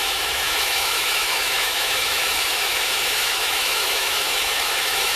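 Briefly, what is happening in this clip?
Pyrotechnic flower effect and spark fountains burning with a steady rushing hiss of sparks.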